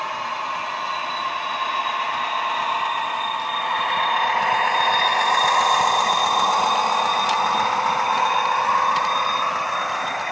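Bachmann Class 43 model diesel locomotive running with a Loksound 5 sound decoder, its recorded diesel engine sound played through a small megabass speaker, together with the model's running gear on the track. It grows louder as the model passes close, loudest about halfway through, then eases off, with a few light clicks near the end.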